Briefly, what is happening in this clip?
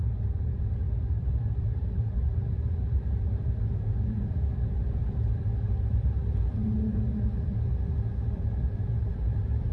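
Jet airliner cabin noise while the aircraft rolls on the ground after landing: a loud, steady low rumble from the engines and the wheels on the concrete slabs.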